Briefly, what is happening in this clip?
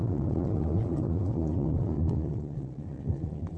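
Thunder rumbling.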